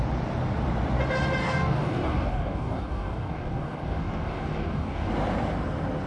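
Diesel engine of a DAF XF tractor unit running as the truck drives past, with a horn tooting once, briefly, about a second in.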